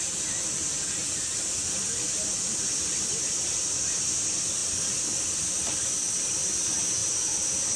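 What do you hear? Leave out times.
Summer cicada chorus: a steady, high-pitched shrill hiss.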